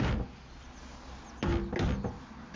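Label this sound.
hammer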